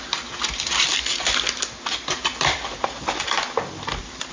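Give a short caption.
Foil-wrapped trading-card packs and the cardboard hobby box being handled: irregular crinkling and rustling of foil wrappers with scattered light, sharp clicks.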